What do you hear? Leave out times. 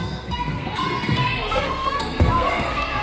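Live gym sound of a basketball game: a ball bouncing on the hardwood court, with indistinct voices of spectators and players echoing in the large hall.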